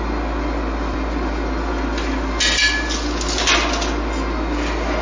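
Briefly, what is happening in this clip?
Steel box-section tubing and hand tools knocked and clinked against a workbench while being measured and handled: four sharp metal knocks.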